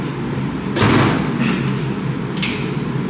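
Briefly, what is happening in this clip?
A Whirlpool refrigerator door is opened and shut, giving a few separate knocks and thumps.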